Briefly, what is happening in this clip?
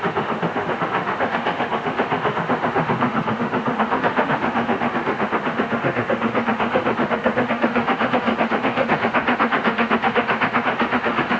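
A locomotive-hauled train running, a rapid, even pulsing beat that grows slowly louder.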